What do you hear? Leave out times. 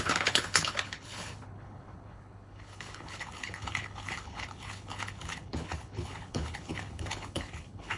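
Wooden spoon stirring and scraping egg yolk, sugar and cornstarch in a glass bowl.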